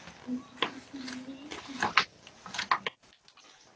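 A large sheet of paper rustling and crinkling as it is bent and handled, with a few sharp crackles, mixed with a child's faint brief vocal sounds. The sound drops out abruptly about three seconds in.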